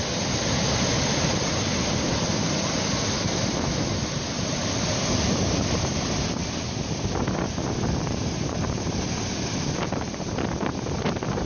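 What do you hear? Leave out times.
Gullfoss waterfall: the Hvítá river's glacial torrent rushing over the falls, a loud, steady rush of white water, with wind buffeting the microphone.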